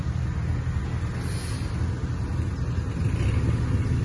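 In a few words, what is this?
diesel engine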